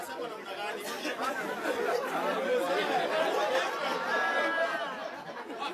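A seated audience chattering: many voices talking over one another.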